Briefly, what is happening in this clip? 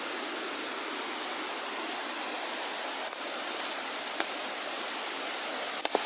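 Rushing water of a rocky mountain stream: a steady rush that slowly grows louder, with a few sharp clicks scattered through it.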